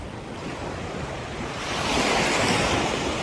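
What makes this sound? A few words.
waves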